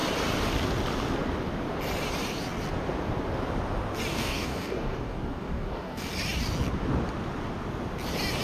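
Ocean swell surging and washing over a rock ledge, with strong wind buffeting the microphone. Short spells of higher hiss come and go every second or two.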